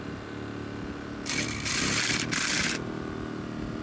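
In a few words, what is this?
impact wrench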